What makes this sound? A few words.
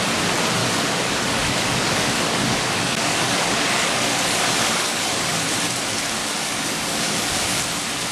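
rain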